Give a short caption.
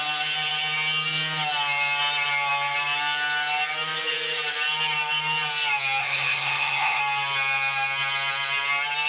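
Electric angle grinder with a wire cup brush running steadily against a 1953 Ford F100 truck grille, stripping it down to bare metal to check for rust.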